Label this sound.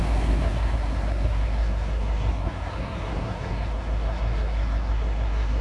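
diesel locomotive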